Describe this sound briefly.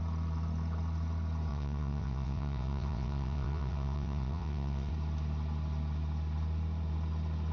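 Truck engine running steadily with an even low drone.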